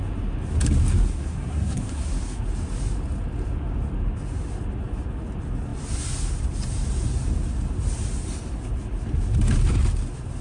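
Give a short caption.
Car cabin noise while driving: a steady low rumble of engine and tyres on the road.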